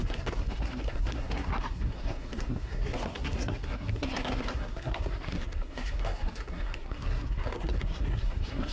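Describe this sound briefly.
Mountain bike descending a dirt singletrack at speed: wind buffeting the microphone in a constant low rumble, with tyres crunching over dirt and rocks and frequent short clicks and rattles from the bike.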